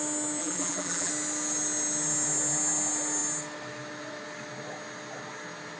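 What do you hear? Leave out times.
CNC router spindle cutting plywood, a loud high-pitched hiss over a steady whine.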